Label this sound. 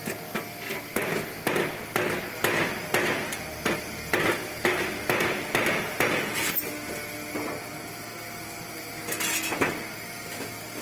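hammer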